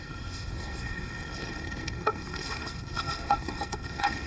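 A few light clicks and taps of parts being handled as the chrome air cleaner cover is fitted over a K&N air filter on a motorcycle. One sharper click, about three and a half seconds in, is the loudest.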